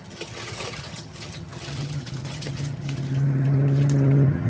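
Plastic bubble wrap rustling and crinkling as it is pulled off a package by hand, with a low steady hum that swells louder over the last couple of seconds.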